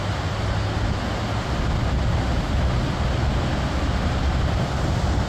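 Steady rush of the Great Falls of the Passaic River in heavy, storm-swollen flow, with gusts of wind buffeting the microphone.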